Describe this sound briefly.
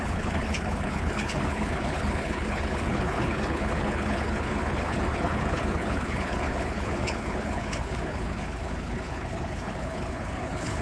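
Mercedes-Benz 1414 K truck's diesel engine running steadily at idle.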